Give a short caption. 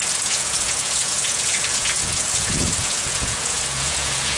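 Heavy rain pouring steadily.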